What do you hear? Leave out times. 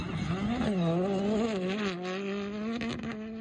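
Rally car's engine at high revs as the car slides through a dirt turn, its pitch wavering up and down.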